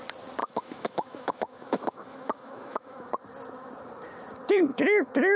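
Honey bees buzzing faintly around open hives, broken by a string of sharp clicks in the first half. Near the end a man's voice comes in with a drawn-out held sound.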